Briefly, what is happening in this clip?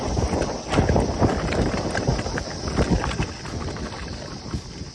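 Wind buffeting the microphone with irregular knocks and rattles from a mountain bike riding over a rough trail.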